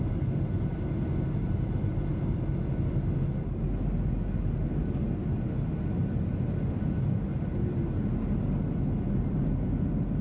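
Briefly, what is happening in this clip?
Steady cabin noise of a Boeing 737 on approach, heard from a window seat beside the wing: an even, deep roar of the jet engines and airflow with no sudden changes.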